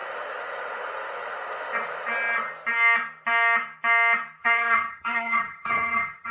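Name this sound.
fire alarm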